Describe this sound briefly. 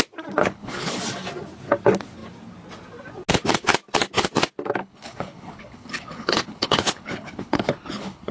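Nail gun firing a quick run of about six brads into a pine trim strip, with a short hiss after it.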